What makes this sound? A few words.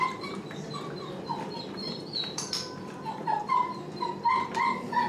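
dog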